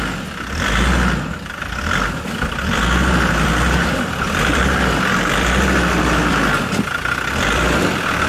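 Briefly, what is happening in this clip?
Land Rover Discovery Td5's five-cylinder turbodiesel engine working under load, revving up and down in repeated surges as the truck crawls over rough ground.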